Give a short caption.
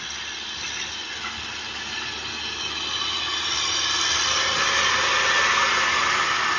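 Kubota tractor working a field with a rear-mounted rotary tiller churning dry soil: a steady mechanical clatter with many small clicks and knocks.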